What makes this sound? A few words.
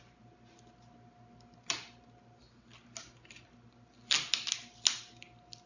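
packing tape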